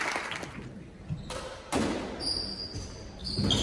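Spectator hand claps fading out in the first second, then the squeaks of players' court shoes on the hardwood squash court floor, several short high squeaks in the second half.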